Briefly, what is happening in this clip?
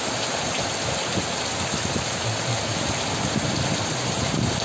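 Steady heavy rain falling, a dense, even hiss of drops on leaves and surfaces.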